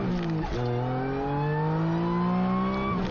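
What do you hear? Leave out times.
Honda NSX V6 heard from inside the cabin accelerating hard through the gears: the engine note climbs steadily in each gear and drops at every upshift, about five shifts, each gear pulling longer than the last.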